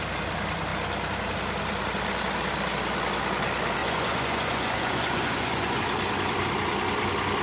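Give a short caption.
2007 Sterling dump truck's diesel engine idling steadily with the hood up, a little louder as the microphone passes close to the engine bay.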